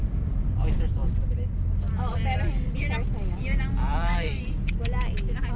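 Low, steady engine and road rumble of a van heard from inside the cabin, with passengers' voices talking over it in short stretches.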